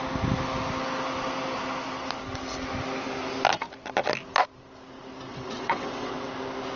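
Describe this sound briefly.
A few sharp metallic clicks and clinks of tools and refrigerant fittings being handled.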